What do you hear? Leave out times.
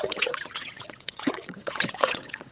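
Water splashing and trickling in small irregular bursts.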